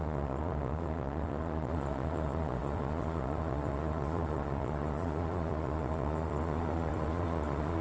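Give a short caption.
Ship's engine machinery running with a steady low rumble and a fast, even pulse.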